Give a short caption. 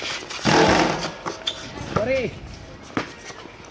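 Basketball bouncing on an outdoor concrete court: sharp, irregular knocks of dribbles and passes, with players' distant shouts and calls.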